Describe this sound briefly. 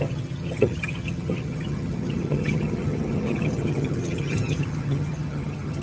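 A hand stirring and scooping water and swelling water-absorbing polymer gel in a plastic bucket, with small splashes and drips as it runs back off the fingers, over a steady low hum.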